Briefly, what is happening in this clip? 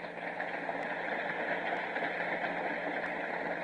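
A lecture audience laughing and applauding at a joke, on an old tape recording.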